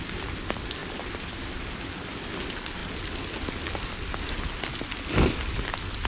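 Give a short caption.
Rain pattering on a cyclist and his camera during a ride on a wet towpath: a steady hiss broken by about five short low thumps.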